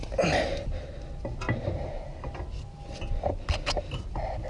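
Scattered metallic clicks and clinks of a brake caliper being handled and fitted back over new pads onto the carrier, with a short louder noise about half a second in.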